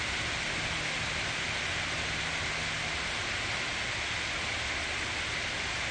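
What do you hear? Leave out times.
A rain shower falling steadily on leafy trees and lawn, an even, unbroken hiss.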